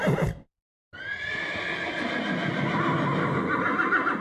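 Horse whinnying twice. The first neigh's pitch falls away and it ends under half a second in. After a short pause a long whinny lasts about three and a half seconds and wavers near the end.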